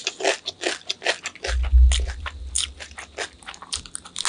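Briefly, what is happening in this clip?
Close-miked eating.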